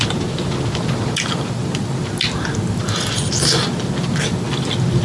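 Close-up mouth sounds of chewing a mouthful of sautéed cabbage and smoked turkey, with several short wet clicks and smacks. The sharpest comes about halfway through.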